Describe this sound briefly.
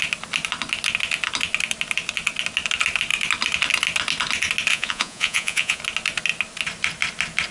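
Typing on a QK75 mechanical keyboard with a POM plate and factory-lubed Gateron Cap V2 Milky Yellow linear switches under Drop DCX keycaps: a fast, steady run of keystroke clacks, broken by short pauses a few times.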